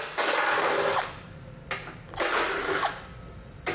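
Milwaukee M12 Fuel cordless driver with a 13 mm socket running in short bursts of about a second, with brief trigger blips, spinning out the bolts that hold the bumper beam end to the frame.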